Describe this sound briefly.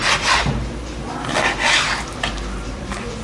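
Kitchen knife sawing through raw liver and scraping on a white plastic cutting board while cutting it into cubes: a series of uneven scraping strokes.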